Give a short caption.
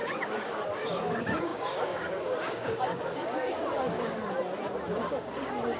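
Crowd chatter: many voices talking at once at a steady level, none clear enough to make out words.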